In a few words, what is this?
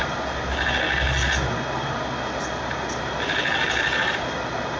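rumble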